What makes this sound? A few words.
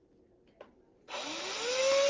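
drill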